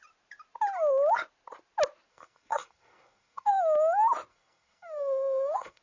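Cavapoo puppies whining: three drawn-out whines that dip and then rise in pitch, with short yips between them.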